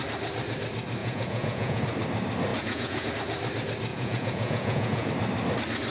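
A passenger train passing at speed, its wheels running loud and steady on the rails.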